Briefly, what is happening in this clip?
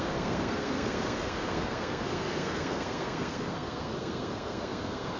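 Ocean surf breaking and washing up a sandy beach, a steady rushing wash, with wind on the microphone.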